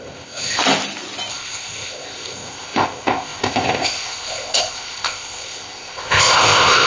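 Metal spoon clicking and scraping on a hot tawa as oil is spread over a flatbread, with a few separate sharp clicks. Near the end comes a louder stretch of clatter and sizzle lasting about a second.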